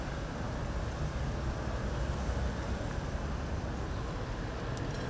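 Steady low rumble of street traffic, with a few faint light clicks about four and a half seconds in.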